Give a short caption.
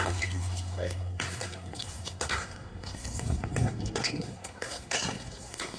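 Pickleball rally at the net.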